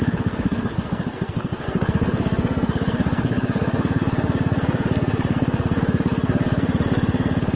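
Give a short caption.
Wind buffeting the microphone of a camera on a moving vehicle.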